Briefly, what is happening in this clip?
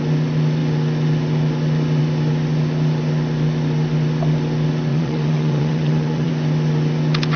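A steady low electrical-sounding hum made of several even tones over a faint hiss.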